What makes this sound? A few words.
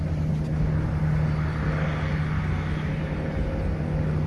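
track machine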